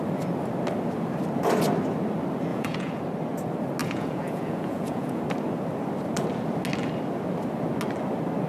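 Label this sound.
basketball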